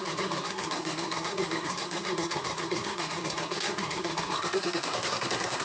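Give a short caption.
CNY E900 computerized embroidery machine stitching at a fast, even rate, with a motor whine that steps up and down in pitch as it runs.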